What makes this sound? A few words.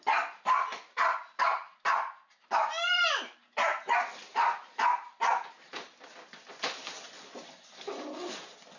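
dog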